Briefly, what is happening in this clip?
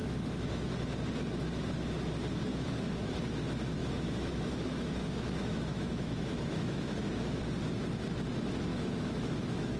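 Steady in-flight cabin noise of an Embraer E190 airliner: the deep, even rumble of its twin turbofan engines and the air rushing past the fuselage, heard from a window seat.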